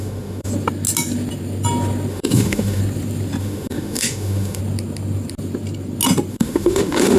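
Sharp metallic clicks and snaps from a flip-top windproof lighter being opened and struck. Near the end comes a quick cluster of clattering knocks as a pink disposable plastic lighter is dropped into a small swing-lid plastic trash bin.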